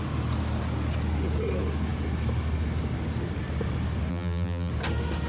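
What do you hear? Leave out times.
A steady low rumble.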